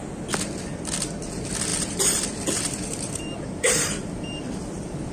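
Scattered knocks and clicks over a steady room hum, the loudest a single sharp knock about three and a half seconds in.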